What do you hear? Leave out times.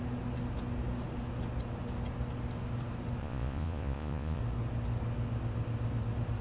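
Steady low electric hum of a running window fan.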